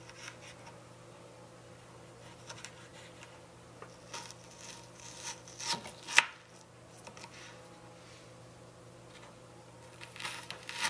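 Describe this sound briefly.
A small knife cutting cherry tomato and raw chicken breast on a miniature wooden cutting board: irregular short slicing strokes and taps of the blade on the board, coming in clusters.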